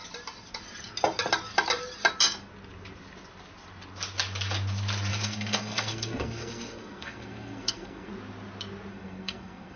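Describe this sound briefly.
A metal spoon stirring and scraping around a small stainless-steel bowl of thick tomato sauce, with repeated light clinks of the spoon against the bowl as tomato paste is mixed with water and herbs.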